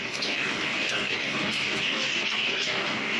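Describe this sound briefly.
Espresso machine steam wand steaming milk in a stainless steel jug: a steady hiss.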